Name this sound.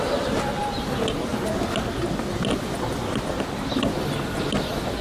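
footsteps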